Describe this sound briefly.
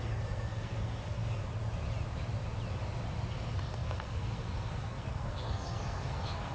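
Western bluebirds calling: short, high chirps that come in quick clusters several times. A steady low hum runs underneath.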